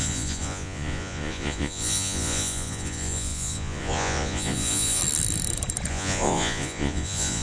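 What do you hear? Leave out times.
Spinning fishing reel being cranked, its gears whirring in spells with a thin high whine, over a steady rumble of wind buffeting the microphone.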